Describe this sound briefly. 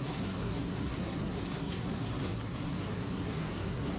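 Cabin sound of a Kiha-series diesel railcar running at speed: the steady drone of its DMH17 diesel engine and rumbling wheel noise, with a few light ticks.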